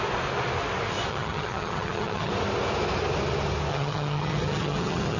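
Steady road and engine noise of a car driving in city traffic, heard from inside the cabin. The engine note climbs in pitch about three to four seconds in.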